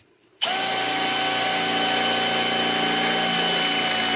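Milwaukee Fuel brushless cordless drill drilling a bolt hole into a bench seat's frame: the motor stops, restarts about half a second later, then runs at a steady whine for about four seconds before stopping near the end.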